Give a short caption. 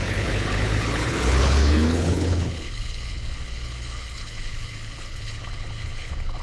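MINI Cooper S Countryman ALL4's 2.0-litre turbocharged four-cylinder engine pulling the car over a muddy off-road track.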